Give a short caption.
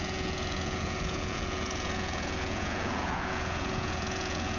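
Diesel engine of a Ditch Witch RT115 Quad tracked trencher running steadily under load as its vibratory plow pulls conduit through the ground, with a constant hum and low rumble.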